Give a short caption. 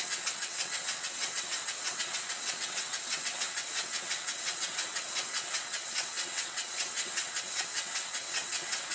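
Stuart Score twin-cylinder slide-valve model steam engine running on compressed air: a fast even patter of exhaust beats over a constant hiss of escaping air.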